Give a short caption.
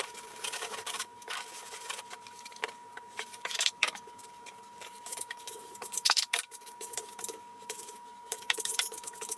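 A float and straightedge scraping and rubbing across sand-and-cement mortar while a shower preslope is spread and smoothed: a gritty scraping with frequent small knocks.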